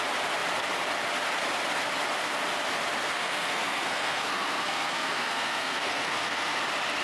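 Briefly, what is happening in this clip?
Heavy rain falling, a steady hiss of water.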